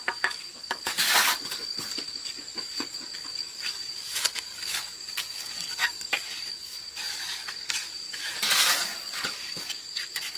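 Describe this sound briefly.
Insects chirring in a steady high drone over a light hiss.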